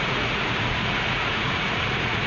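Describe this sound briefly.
Steady hiss of background room noise.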